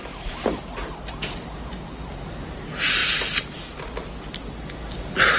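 A man smoking a joint: two short hissing breaths, one about two and a half seconds in and one near the end, over a low steady hum.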